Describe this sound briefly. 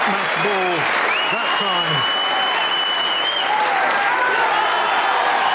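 Snooker arena audience applauding loudly and steadily, with individual spectators shouting over the clapping.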